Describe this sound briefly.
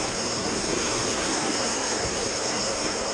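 Spillway water rushing over rocks close to the camera, a loud steady hiss.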